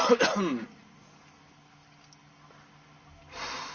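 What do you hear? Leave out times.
A person coughing.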